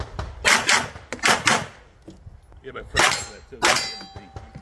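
Semi-automatic pistol firing six shots: two quick pairs in the first two seconds, then after a pause two more shots a little over half a second apart, with a faint ringing tone after the last shot.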